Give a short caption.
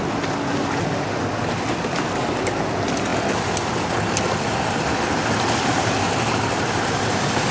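Yamaha Enduro two-stroke outboard motors on wooden water taxis running, one boat pulling away under power, heard as a steady wash of engine and churning water.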